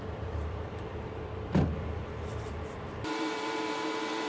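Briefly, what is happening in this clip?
Handling noise from fitting the build plate into a Creality HALOT-X1 resin 3D printer: clicks and knocks over a low rumble.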